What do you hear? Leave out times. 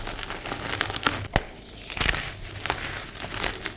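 Hands crushing and crumbling chunks of brown and green dyed gym chalk into loose powder: a continuous dry crunching, with many sharp cracks as pieces snap and a few standing out louder than the rest.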